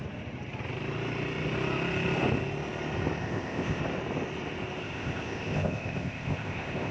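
A Yamaha NMAX scooter riding along, its single-cylinder engine running steadily under a haze of wind and road noise.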